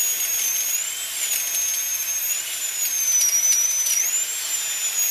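A steady high-pitched whine that wavers slightly up and down in pitch, over a hiss.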